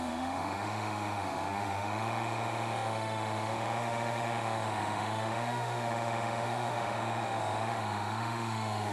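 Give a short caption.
Kioritz Echo CS-315 chainsaw, a 30.1 cc two-stroke from about 1980, running at high revs while cutting through a log. Its pitch sags and recovers again and again as the chain bites into the wood.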